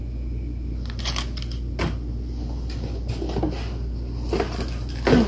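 Plastic clamshell packs of Scentsy wax bars being handled and put down: scattered crinkles and light clicks over a low steady hum, a little busier near the end.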